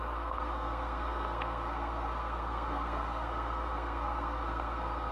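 Steady electrical hum with background hiss from the recording setup, with a couple of faint clicks in the first two seconds.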